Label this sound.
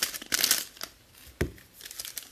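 card pack wrapper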